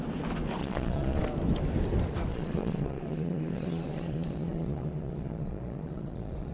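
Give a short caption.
Wind buffeting a body-worn camera microphone over shoreline surf, with a steady low hum underneath. Scattered footsteps and handling knocks on rock.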